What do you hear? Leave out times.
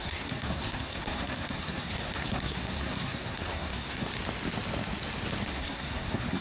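Steady rain falling, mixed with a wood fire crackling and popping in a fireplace.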